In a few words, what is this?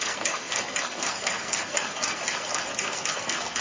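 clock ticking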